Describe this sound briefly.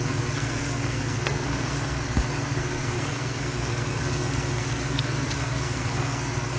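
Green mango pieces bubbling and sizzling in hot oil in a pan as the pickle simmers, the mango already soft. A wooden spatula stirs them now and then with a few light knocks, over a steady low hum.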